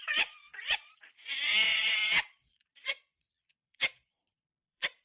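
A person's voice reacting with short broken vocal noises, then a drawn-out high wail about one and a half seconds in, followed by three short sharp yelps about a second apart.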